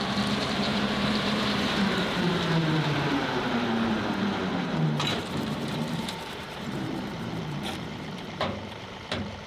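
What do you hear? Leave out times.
John Deere 2038R compact tractor's three-cylinder diesel engine running under load, driving a rotary cutter (brush hog) while mowing grass and weeds. It grows louder as the tractor comes past, its pitch drops as it goes by, and it fades as it moves away.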